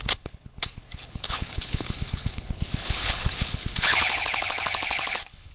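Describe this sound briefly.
Battery-powered airsoft guns firing on full auto: a steady stream of rapid clicking.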